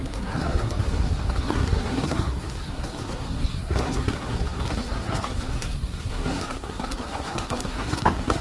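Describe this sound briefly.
Mountain bike riding down a dirt trail: wind buffeting the microphone and tyres rolling over the ground, with the bike rattling and knocking over bumps.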